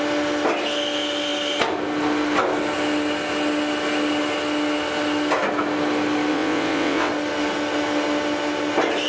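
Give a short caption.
Refuse baler machinery running.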